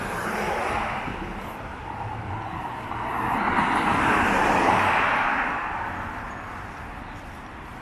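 Street traffic on a city avenue: a vehicle passes close by, its engine and tyre noise swelling to a peak about five or five seconds in and then fading away.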